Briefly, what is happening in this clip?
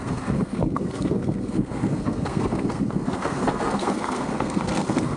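Mountain bike tyres rolling fast over loose gravel and dry marl on a descent, with a steady patter of small clicks and rattles from stones and the bike, and wind buffeting the camera microphone.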